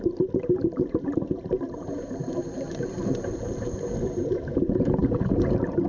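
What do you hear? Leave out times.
Scuba diver's regulator breathing heard underwater.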